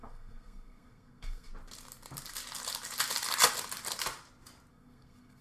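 A trading card pack's wrapper being torn open and crinkled by hand, a rustling with small crackles that is loudest in the middle, then dies away.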